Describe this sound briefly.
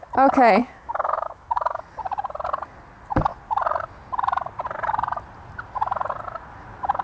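Two young male wild turkeys (jakes) calling repeatedly in short calls at close range.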